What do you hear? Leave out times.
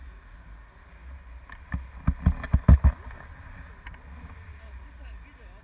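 Wind on the camera microphone of a tandem paraglider in flight: a steady low rumble.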